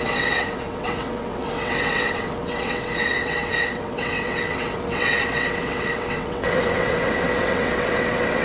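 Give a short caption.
Bandsaw running, its blade rasping through a thick wooden board in a series of short cuts with brief pauses between them.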